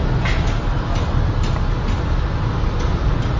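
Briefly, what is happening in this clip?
Street ambience: a steady low rumble like passing traffic, with a few light clicks and knocks scattered through it.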